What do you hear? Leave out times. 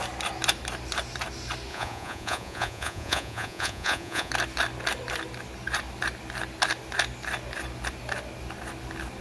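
Metal tubes of a gate-type suppressor clicking and ticking as they are twisted and slid against each other in the hands.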